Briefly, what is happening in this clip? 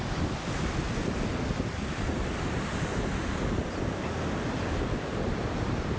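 Wind blowing across the microphone with a low rumble, over the steady rush of rough ocean surf breaking.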